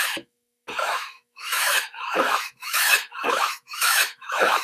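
Metal hand plane taking short, shallow shaving strokes across the end grain of a poplar board to cut a bevel: a quick scraping swish repeated about nine times, a little under two a second.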